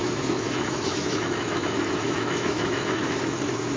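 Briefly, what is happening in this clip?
Craftsman 12-inch wood lathe running steadily while the spinning pipe blank is hand-sanded.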